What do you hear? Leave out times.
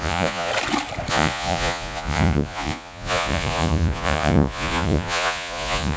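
Muddy water splashing as a plastic bucket is scooped and tipped out again and again, bailing out a shallow pool.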